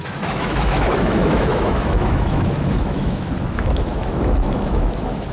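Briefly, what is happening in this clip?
Thunderstorm.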